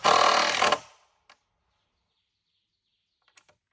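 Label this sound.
cordless drill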